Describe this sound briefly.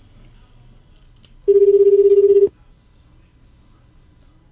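Ringback tone of an outgoing call on a browser-based internet phone, ringing unanswered.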